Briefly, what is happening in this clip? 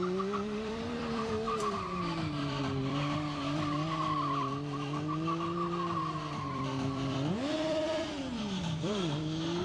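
Stunt motorcycle engine held at high revs in a burnout, its rear tyre spinning on the tarmac and squealing.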